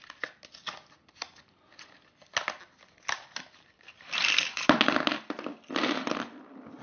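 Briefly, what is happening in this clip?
Cardboard-and-plastic battery packaging being handled and opened by hand.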